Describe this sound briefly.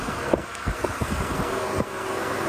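Arno Ambience table fan running, its motor humming steadily with a rush of air from the spinning blades.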